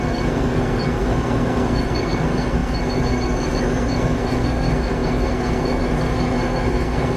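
Short high beeps from the INFICON XTC/2 deposition controller's keypad, dozens of them at uneven spacing and up to about four a second, as a key is pressed again and again to scroll down the program list. Under them runs a loud, steady machine hum with a low drone.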